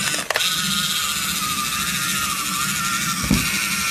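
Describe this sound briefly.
Small motor and gearbox of a miniature brass tracked tractor whining as its tracks crawl over a pile of tiny bricks and wooden sticks, with scattered clicks and clatter.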